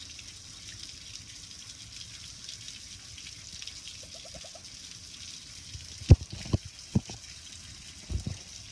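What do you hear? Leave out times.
Water from a garden hose splashing steadily over a gas grill's lid and pattering onto concrete, an even hiss.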